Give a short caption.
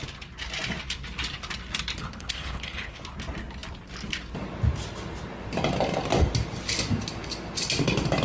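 Puppies eating kibble from plastic slow-feeder bowls: dense small clicks and rattles of kibble against the plastic, with chewing.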